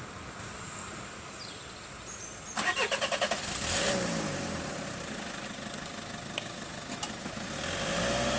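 A car engine cranking in a quick run of strokes for under a second, then catching about four seconds in and settling down in pitch. Near the end another engine rises in pitch as a car pulls away.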